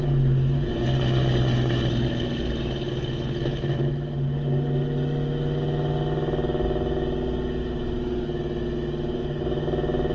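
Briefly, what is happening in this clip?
Exhaust of a 2000 Ford Mustang GT's 4.6-litre V8, through a Mac H-pipe and Flowmaster Super 44 mufflers, recorded close to the tailpipes while driving. The note rises and falls in pitch several times as the car accelerates and eases off.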